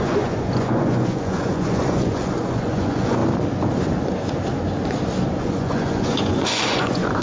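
Wool suit trousers being handled and smoothed flat on an ironing board, fabric rustling steadily. A short, louder burst of noise comes about six and a half seconds in.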